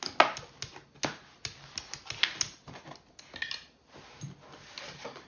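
Playing cards and casino chips being handled on a felt blackjack table: a bust hand is swept up and dropped into the discard holder, and new cards are dealt. The handling makes a run of short, sharp, irregular clicks and taps.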